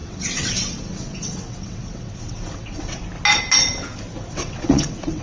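Steel spoon clinking twice against a ceramic bowl, two quick sharp clicks, between quiet stretches.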